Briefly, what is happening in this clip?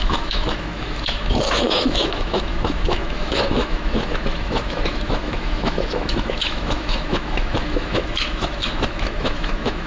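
Close-miked biting and chewing of crisp pickled bamboo shoots: a dense run of wet crunching crackles.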